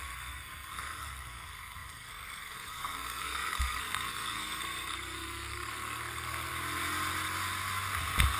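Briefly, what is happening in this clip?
Motorcycle running on the road, heard from a camera mounted on the bike, with steady wind rush over the microphone.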